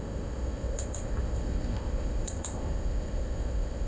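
Computer mouse clicking: two pairs of quick clicks, one about a second in and another about a second and a half later, over a faint steady hum.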